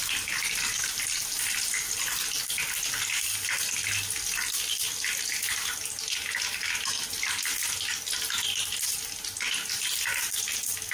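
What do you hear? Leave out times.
Tofu cubes deep-frying in hot oil in a wok: a steady sizzle thick with small crackles and pops, as the cooked cubes are lifted out of the oil with a wire spider strainer.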